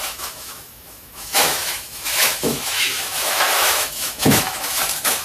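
Tissue packing paper rustling and crinkling as hands dig through a styrofoam packing box, with a single knock about four and a half seconds in.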